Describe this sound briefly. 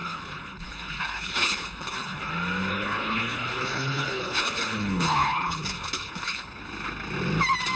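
Car chase engine sounds.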